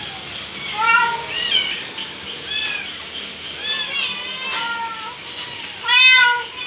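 Several kittens meowing, many short calls one after another and sometimes overlapping, the loudest about six seconds in.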